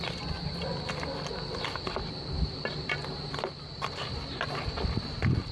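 Wooden spatula stirring whole river prawns in sauce in a metal pan: irregular knocks and scrapes of the spatula and shells against the pan, about one or two a second. A steady high insect drone runs underneath.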